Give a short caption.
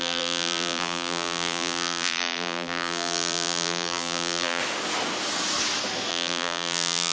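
Automatic stretch-film vacuum packing machine running: a steady mechanical hum under dense, continuous clattering and knocking.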